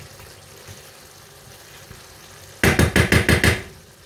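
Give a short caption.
Beef and mushrooms quietly sizzling in a frying pan.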